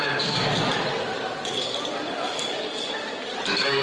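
Indistinct talking of people close by, loudest in the first second, then a quieter murmur of voices.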